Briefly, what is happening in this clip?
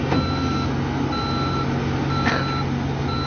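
Heavy diesel earthmoving machinery running steadily.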